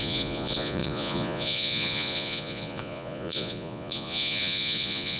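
A die-cast Hot Wheels car rolling across a granite countertop, its plastic wheels on steel axles giving a light rattling hiss that comes and goes in three stretches, with a few small clicks. The first roll is on wheels not yet sanded.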